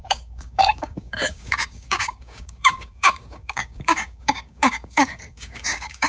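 A person making a string of short, breathy gasps and sobs, about two or three a second, unevenly spaced.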